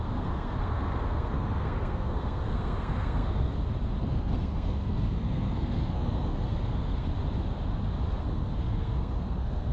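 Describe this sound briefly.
Steady road and wind noise of a car driving.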